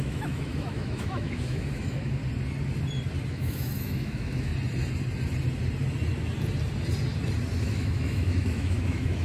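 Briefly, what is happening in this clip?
Double-stack intermodal freight train's container-laden well cars rolling past at speed.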